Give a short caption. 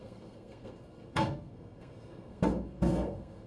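Irregular clicks and knocks of a new copper fuel line being pressed into its metal retaining clips against a car's underbody, some knocks ringing briefly.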